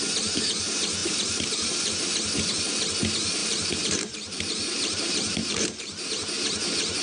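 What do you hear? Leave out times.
Cordless drill driving the flywheel nut of a Mountfield lawnmower's four-stroke overhead-valve engine, spinning it over in place of the broken pull cord.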